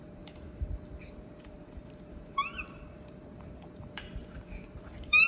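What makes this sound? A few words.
monkey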